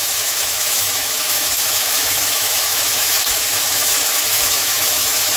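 Oyster mushrooms in oyster sauce sizzling in a frying pan, a steady hiss with a faint low hum underneath.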